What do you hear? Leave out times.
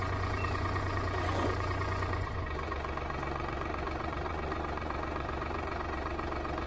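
Farm tractor engine running steadily.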